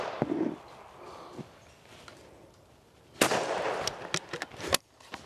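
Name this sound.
shotgun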